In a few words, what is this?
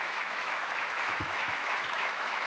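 audience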